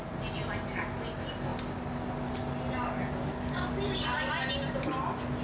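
Indistinct voices over a steady low hum that carries a constant tone, with the voices louder between about three and a half and five seconds in.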